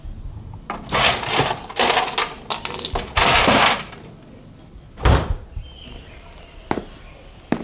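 Rummaging at a freezer: clattering and rattling for about three seconds, then one heavy thud about five seconds in. A few sharp footsteps on a hard floor follow near the end.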